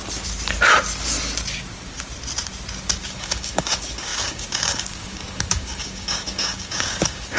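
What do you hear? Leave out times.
Hand carving chisel paring thin shavings from a small wooden jizo figure: a faint, quick run of short scraping cuts.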